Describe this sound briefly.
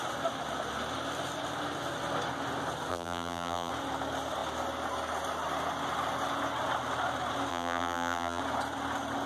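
Engine running steadily at an even speed.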